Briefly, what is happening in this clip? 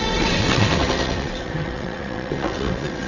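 Tatra T4D-C tram heard from inside.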